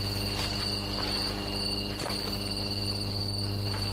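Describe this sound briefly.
Crickets chirring steadily in a night-time background, over a low steady hum.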